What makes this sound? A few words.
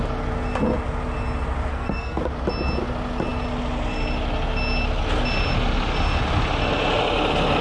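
tow truck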